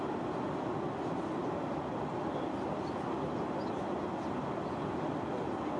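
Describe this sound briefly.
Steady cabin noise inside a Boeing 737-800 airliner in flight: an even rush of airflow and jet-engine noise at a constant level.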